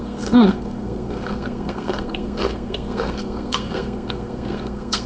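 A Pringles potato crisp being chewed with the mouth closed: scattered small crunches, with a brief falling hummed "mm" about half a second in. A faint steady hum sits underneath.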